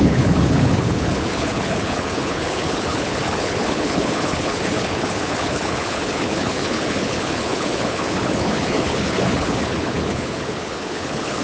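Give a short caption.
Heavy rain falling steadily on clay tile roofs and garden foliage, with thunder.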